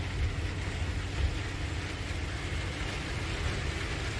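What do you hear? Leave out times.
A truck's engine and tyres on a wet highway, heard from inside the cab: a steady low drone with road hiss.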